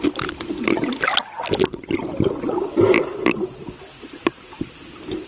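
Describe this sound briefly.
Pool water sloshing, gurgling and splashing around a waterproof camera held at and under the surface, muffled.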